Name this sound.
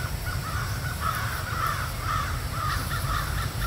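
bird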